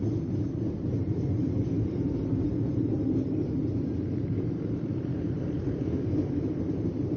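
Stainless-steel intercity passenger train passing close through a station at speed: a steady, loud rumble of the coaches' wheels on the track.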